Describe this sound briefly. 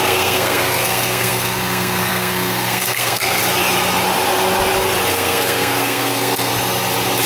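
Kenmore upright vacuum cleaner running steadily on carpet.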